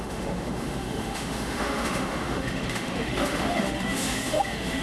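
Store background din at a self-checkout. In the second half comes a quick run of high chirps, about four a second.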